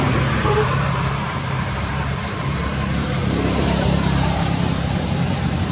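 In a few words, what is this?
engine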